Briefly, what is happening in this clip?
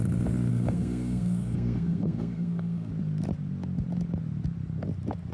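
A small dirt bike's engine running as it is ridden back and forth, the pitch rising and falling with the throttle.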